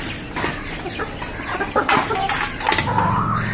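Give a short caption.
Chickens clucking.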